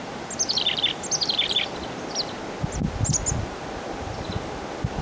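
Chickadees calling: two quick series of high chips dropping in pitch, about a second and a second in, and scattered single chips after. A short thump with some rustling comes about two-thirds of the way through.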